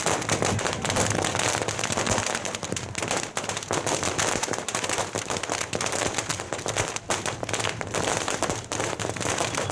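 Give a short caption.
Long strings of firecrackers exploding without a pause: a dense, rapid crackle of bangs.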